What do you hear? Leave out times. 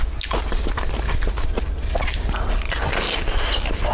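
Close-miked biting and chewing of a large glazed, waffle-patterned cookie: irregular crunches and crackles go on throughout.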